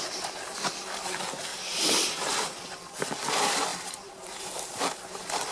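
Rustling and brushing as a chamois carcass is handled with a fabric bag in tussock grass: several short swishes with a few light knocks, the loudest swish about one and a half seconds in.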